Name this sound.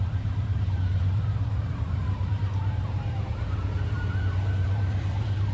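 siren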